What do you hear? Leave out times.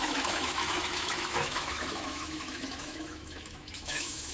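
Toilet flushing: a loud rush of water into the bowl that slowly fades.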